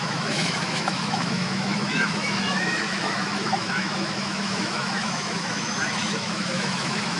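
Steady outdoor background noise with a low hum, faint voices and a few short, high chirps.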